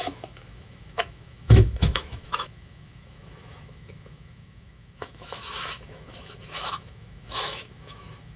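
Cardboard shipping box being opened by hand: a loud snap and a few clicks about two seconds in, a short quiet pause, then several brief scraping rubs of cardboard as the box is handled.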